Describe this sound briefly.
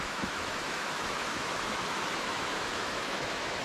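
Steady rushing of fast-flowing water from a creek, an even hiss with a few faint ticks.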